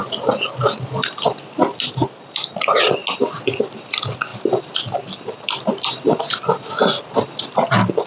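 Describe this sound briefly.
Close-miked eating: a dense, irregular run of wet chewing and lip-smacking as a man eats rice and boiled bamboo shoot by hand.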